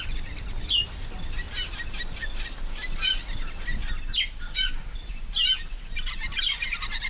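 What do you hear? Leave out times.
A flock of sociable weavers chattering at their colony.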